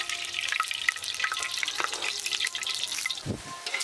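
Cooking oil crackling and sizzling in a hot kadai (wok) just after being poured in, heating up before the fish goes in: a dense, even crackle of many small pops.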